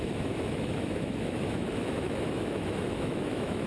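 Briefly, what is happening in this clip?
Airborne XT Tundra ultralight trike in steady cruising flight: its engine and pusher propeller drone under a heavy rush of wind on the wing-mounted camera, at a constant level.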